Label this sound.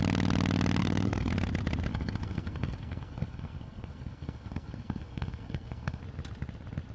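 motorcycle exhaust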